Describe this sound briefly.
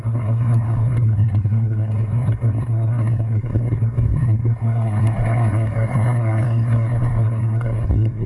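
Steady, muffled riding noise of a bicycle on wet city streets picked up through a handlebar-mounted GoPro Hero 2's sealed housing: wind and road vibration with a constant low hum, and car traffic around it.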